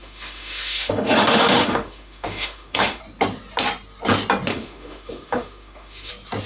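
Wooden spatula stirring green beans in a non-stick frying pan: a louder scraping rush about half a second in, then a run of sharp knocks and scrapes, roughly two a second, as the spatula strikes the pan.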